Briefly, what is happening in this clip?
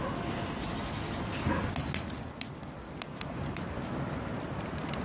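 Firewood burning in the firebox of a kazan stove, crackling.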